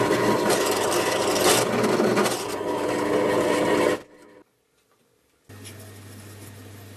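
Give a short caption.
Drill press running, its twist bit cutting through a thin copper strip: a steady motor whine with the scrape of the cutting.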